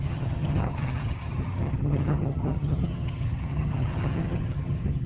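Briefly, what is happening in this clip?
Wind buffeting an action camera's microphone over the rumble of a mountain bike rolling fast on a packed-dirt trail, with a few short knocks and rattles from the bike over bumps.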